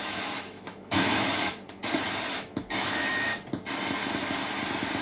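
Static hiss from an R-390A/URR receiver, cutting out briefly about five times as the megacycle-change knob steps the set down through its bands. The band-change gear train, whose broken gear clamp has been replaced, is carrying the set from band to band.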